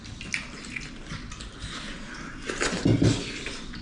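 Light clicks and clattering, with two dull thumps about three seconds in and a sharp knock near the end.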